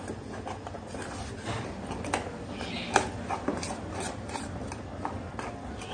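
Steel ladle stirring and scraping a thick, lumpy chocolate milk mixture around a stainless steel pot, with irregular light clicks as the ladle knocks the pot's sides.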